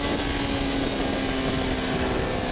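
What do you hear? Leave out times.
A 1993 Honda CBR900RR Fireblade's inline-four engine running at steady cruising speed, its pitch holding nearly level with slight rises and dips. Wind rushes over the microphone at road speed.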